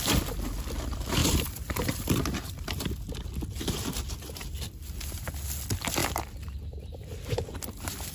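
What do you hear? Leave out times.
Mesh fish trap being handled on dry grass and leaves: uneven rustling and crackling, with a few sharp knocks.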